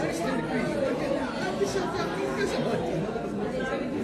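Several people chatting in a large room, voices overlapping into an indistinct murmur with no clear words.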